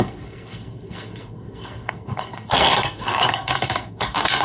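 Takeout food packaging being handled and opened, crackling and crinkling in three short bursts over the last two seconds or so.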